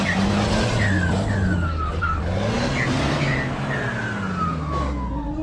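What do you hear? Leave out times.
Off-road 4x4 SUV engine revving hard under load as it climbs over dirt mounds, the revs rising and falling again and again.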